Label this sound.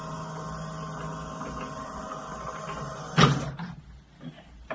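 lift motor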